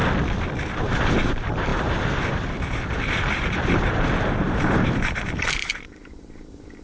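Airflow rushing over the onboard camera microphone of a discus-launch glider in gliding flight, swelling and easing. About five and a half seconds in there is a short sharp scrape as the glider touches down in dry grass, after which the rush stops and only a quieter steady low hum remains.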